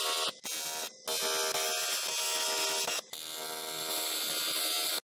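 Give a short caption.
AC TIG welding arc on aluminium plate, buzzing. It comes in several short bursts with brief gaps.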